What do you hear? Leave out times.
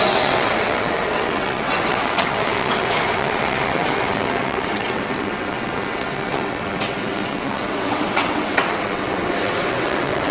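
Steady machinery noise of a factory workshop, with a few light clicks and knocks over it.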